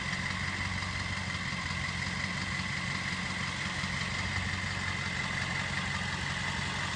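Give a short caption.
A 2000 Ford F-350's 7.3 Power Stroke V8 turbo diesel idling steadily, with a thin high whine over the low rumble.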